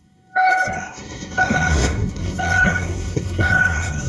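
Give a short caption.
Clicks and rattles.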